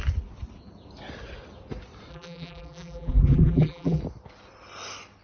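Handling noise on a phone's microphone: a short run of low bumps near the start and a louder cluster about three and a half seconds in, with soft rustling as the phone moves among wet loquat leaves.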